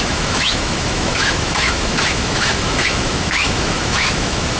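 Paint brush stroking across a wet oil-painted canvas: short brushing strokes, roughly two a second, slightly uneven.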